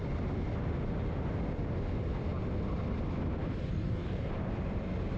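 Steady wind noise rushing over the microphone of a motorcycle-mounted action camera at cruising speed, with the motorcycle's engine running evenly underneath.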